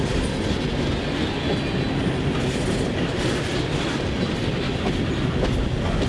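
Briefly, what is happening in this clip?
Empty coal hopper cars rolling past, with a steady rumble of steel wheels on rail and scattered clicks as the wheels cross the rail joints.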